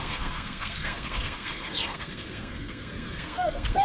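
Black German Shepherd puppies whimpering, with a few short high whines near the end.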